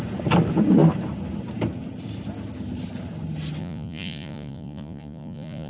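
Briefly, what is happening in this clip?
Car driving: steady low engine and road rumble with a few sharp knocks.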